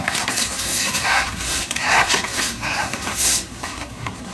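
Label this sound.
breathing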